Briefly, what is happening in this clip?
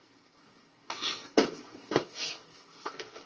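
Sheet-metal top cover of a Dahua HDCVI DVR being lifted and slid off its steel chassis: clattering metal knocks and short scrapes.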